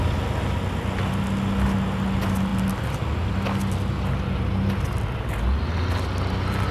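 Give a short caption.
Peterbilt 579 day cab's Paccar MX-13 diesel engine idling steadily, a low even drone.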